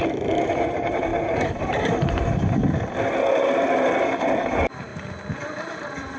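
Electric motor and geared drivetrain of a scale RC crawler whining, the pitch wavering with throttle as it crawls over rough ground, with a rougher, noisier stretch about two seconds in. The sound drops off abruptly about five seconds in.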